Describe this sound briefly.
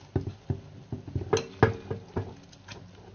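A plate clinking and scraping against the rim of a stainless steel pot as tapioca pearls are tipped and pushed off it into boiling water.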